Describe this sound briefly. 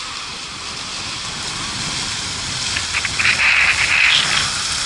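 Shallow seawater sloshing and splashing close around the microphone, over a steady hiss of small waves that grows louder.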